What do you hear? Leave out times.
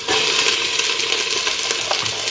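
Onion, garlic and carrots frying in oil in a stainless steel pot, a steady sizzle with small crackles.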